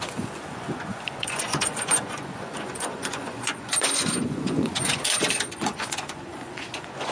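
Metal clinking and rattling of a pickup truck's steel tailgate hardware (support chain, latch and hinges) as it is handled, a run of sharp irregular clicks.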